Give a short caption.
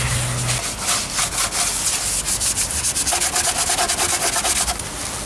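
A wet sponge rubbing and scrubbing the dirty painted frame and body panels of a Simson SR50 moped in repeated strokes.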